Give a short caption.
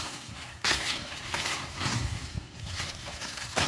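Long-handled brush hook (foice) chopping at a banana plant.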